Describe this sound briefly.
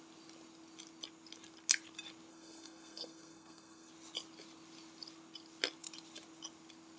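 Close-miked chewing of crispy battered fried snacks (gorengan), with scattered crisp crackles and mouth clicks. A steady low hum runs underneath.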